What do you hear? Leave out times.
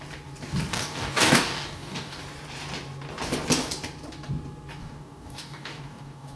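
Crinkling and rustling of a vinyl wall decal's clear plastic transfer sheet as it is handled and smoothed onto the wall: irregular crackles.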